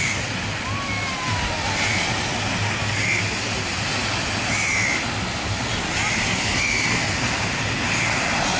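Small waves breaking and washing up a sandy beach in a steady rush, with crows cawing over it, a short caw about every one to two seconds.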